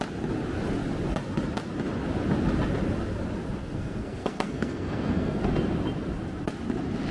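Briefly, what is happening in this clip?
Aerial fireworks going off in a continuous barrage of bangs and crackling, with louder bursts now and then.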